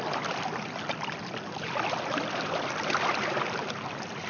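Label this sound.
water lapping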